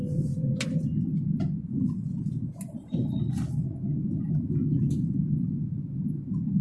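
Car's engine and tyres rumbling steadily, heard from inside the cabin while driving slowly, with a few light clicks or rattles.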